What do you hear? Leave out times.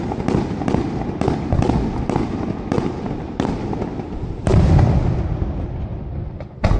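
Aerial firework shells bursting in a professional display.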